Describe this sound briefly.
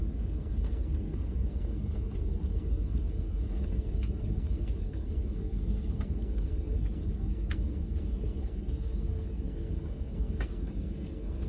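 Cabin noise of an Airbus A321neo rolling on the ground after landing, heard from a window seat: a steady low rumble of wheels and idling CFM LEAP-1A engines. A few light clicks sound now and then through it.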